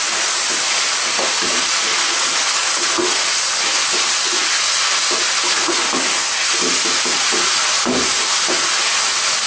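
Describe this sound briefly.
Chicken strips and sliced vegetables sizzling in a hot wok on high heat: a steady hiss, with a few scrapes and knocks from a wooden utensil stirring them.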